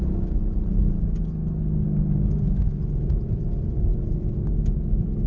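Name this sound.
car engine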